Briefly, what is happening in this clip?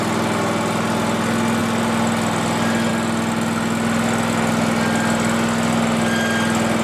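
Riding lawn mower engine running steadily as the mower drives slowly across the shop floor.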